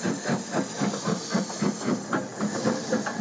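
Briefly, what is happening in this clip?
Two steam locomotives double-heading a train, a Gresley K4 2-6-0 leading an LMS Black Five 4-6-0, working steam with a quick, steady beat of exhaust and hissing steam.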